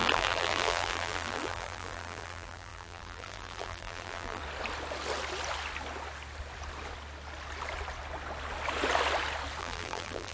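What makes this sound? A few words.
water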